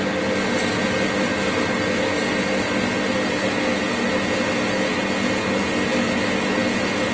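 Steady background hum and hiss, a few constant tones over even noise with no strokes or clicks: room tone.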